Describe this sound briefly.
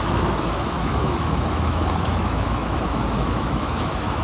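Heavy rain falling on a city street, mixed with the steady noise of road traffic on wet pavement.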